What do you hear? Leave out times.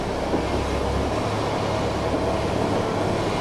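Tram running along the track, heard on board: a steady rumble of wheels on rails with a low motor hum that comes and goes.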